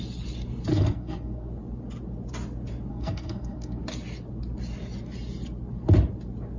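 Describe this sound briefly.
A plastic spoon scooping thick Greek yogurt from a tub and knocking against a disposable bowl on a kitchen scale: soft scraping and rustling with a few sharp knocks.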